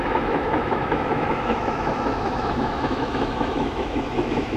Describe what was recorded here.
Primeiro comboio. Manha. Nagozelo do Douro. Mapa Sonoro do Rio Douro. First morning train. Nagozelo do Douro. Douro River Sound Map